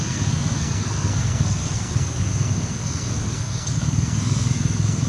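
Steady low rumble like a motor running, with a constant high hiss above it.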